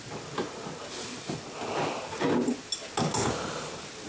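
A few light clicks and knocks of handling noise, with a pair of sharper clicks near the end, and a brief murmured voice a little past halfway.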